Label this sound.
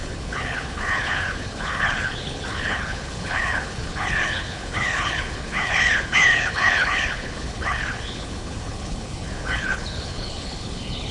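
birds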